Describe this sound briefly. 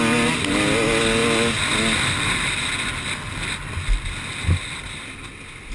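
Off-road motorcycle engines revving and shifting, their pitch climbing and falling again and again as they pass.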